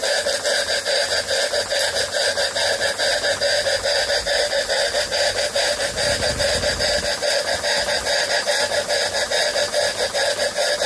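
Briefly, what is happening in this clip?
Jensen 20G model steam engine running fast on steam from a copper boiler: a rapid, even beat of exhaust puffs over a steady steam hiss.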